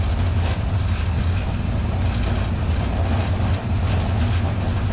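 Inside the cockpit of an Airbus A350-1000 on its takeoff roll at takeoff thrust, accelerating past 100 knots: a steady low rumble from the Rolls-Royce Trent XWB engines and the wheels rolling fast down the runway, with faint repeated knocks over it.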